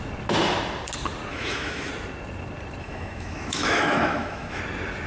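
Handling noise from the metal half of a CIS fuel distributor being picked up off the table: a sharp click about half a second in, two light ticks a little after a second, and another click near the end followed by a short scuffing noise.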